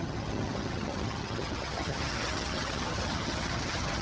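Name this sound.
rushing noise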